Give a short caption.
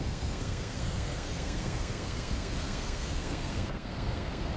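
Waterfall and the white-water stream below it rushing over boulders: a loud, steady noise of falling water.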